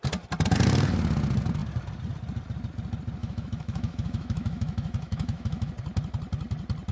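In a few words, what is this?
motorcycle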